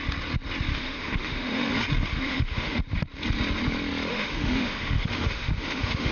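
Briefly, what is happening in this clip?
Enduro motorcycle engine running hard as the bike is ridden over a rough forest trail, its note swelling and dropping with the throttle. Wind rushes on the microphone, and frequent knocks and rattles come from the bumps.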